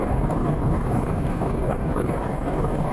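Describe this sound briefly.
Steady road and engine noise of a car driving at speed, heard from inside the car, with a constant low drone.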